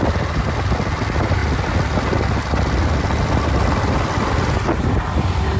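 Motor scooters running along a road, with heavy wind rumble on the microphone.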